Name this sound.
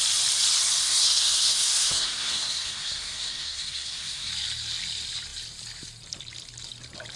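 frying food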